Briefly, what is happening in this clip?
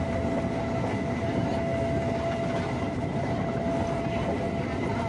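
Chennai suburban electric local train running along the line, heard from inside the carriage beside an open window: a steady rumble and rail noise with a thin, steady high tone over it.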